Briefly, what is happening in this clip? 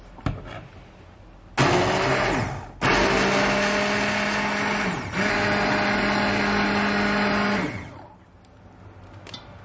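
Hand-held immersion blender pureeing red lentil soup in a stainless steel pot.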